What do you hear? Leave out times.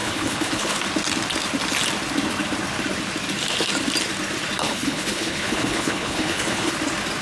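Crabs in coconut-milk gravy cooking in a wok: a steady hiss of the heating liquid, with scattered sharp clicks and scrapes of the spatula against the crab shells and the pan.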